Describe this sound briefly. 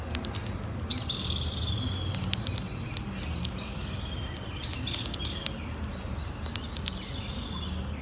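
Steady high-pitched insect drone.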